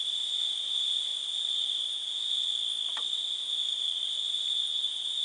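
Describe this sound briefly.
A chorus of crickets singing: one continuous, unbroken high trill, with a fainter higher hiss above it.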